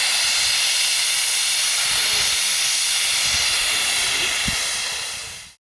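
Loud, steady rushing hiss of gas escaping under pressure, high-pitched with almost no low rumble, fading a little and then cutting off abruptly near the end.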